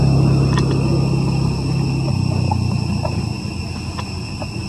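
Insects droning steadily on a high pitch, with a low rumble underneath that drops away a little over two seconds in, and a few faint clicks.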